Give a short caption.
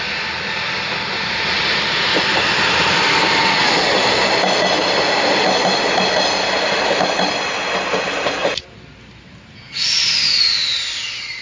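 JR KiHa 100 diesel railcar pulling away past the camera, its diesel engine running and its wheels clacking over rail joints.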